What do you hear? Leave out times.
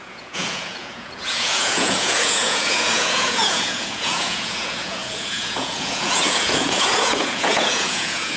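Radio-controlled monster trucks racing on a concrete floor: electric motors whining with a high pitch that rises as they accelerate, plus tyre and drivetrain noise.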